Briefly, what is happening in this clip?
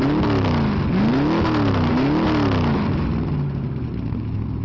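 1984 Ford Ranger's 302 cubic-inch V8 and its exhaust running: a steady idle.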